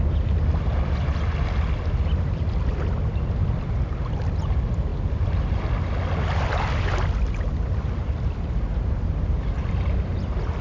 南寮港, Mituo Dist., Kaohsiung City - Small beach
Small beach beside the fishing port, Sound of the waves, Construction sound
Zoom H2n MS+XY